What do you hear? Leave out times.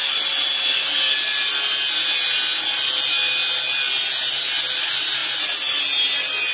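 Angle grinder cut-off disc slicing through square steel tube.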